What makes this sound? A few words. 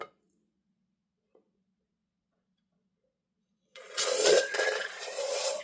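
slime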